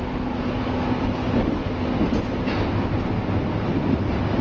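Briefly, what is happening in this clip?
Berlin U-Bahn F87 train running at speed, heard from inside the car.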